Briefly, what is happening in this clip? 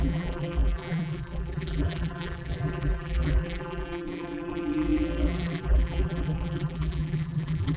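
Dirt bike engine heard from on board, revving up and down again and again as the rider accelerates and backs off through the turns, under a steady rush of noise.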